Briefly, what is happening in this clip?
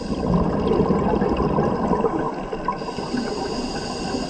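A scuba diver breathing through a regulator underwater.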